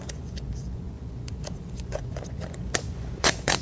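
A plastic security bag being handled and sealed by hand: scattered crackles and small clicks, with a few louder scraping rasps near the end, over a steady low hum.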